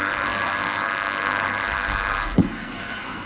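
Steady electrical buzz-hum from a live microphone and PA, with a high hiss over it, cut off by a sharp click nearly two and a half seconds in, after which only faint background noise remains.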